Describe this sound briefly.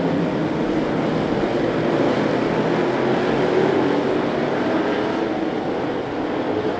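Dirt-track classic race cars' engines running at speed as a pack laps the oval, the drone rising and falling as the cars go round.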